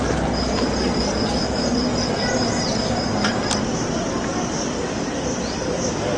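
Insects chirring outdoors: a steady, rapidly pulsing high-pitched trill, which shifts to a slightly higher pulsing trill about three and a half seconds in, over a low background noise.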